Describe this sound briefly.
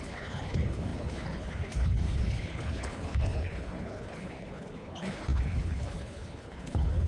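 Table tennis hall ambience: a steady background of many people talking, with scattered sharp clicks of ping-pong balls and about five dull thumps at irregular intervals.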